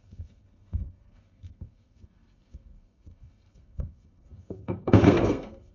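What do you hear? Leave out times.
Hands kneading cookie dough on a plastic cutting board: scattered soft thumps and knocks as the dough is pressed and turned.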